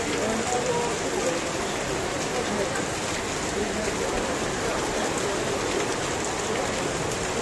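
Heavy downpour of rain beating on a paved street and pavement, a dense, steady hiss and patter.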